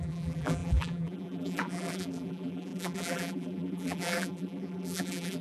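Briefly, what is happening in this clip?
A chef's knife slicing through watermelon on a wooden cutting board: a long string of short cuts, crunches and knocks on the board, over a faint steady hum.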